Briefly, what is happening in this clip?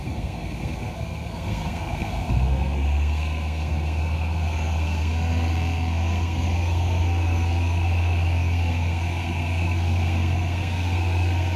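Heavy truck's diesel engine running with a steady low drone.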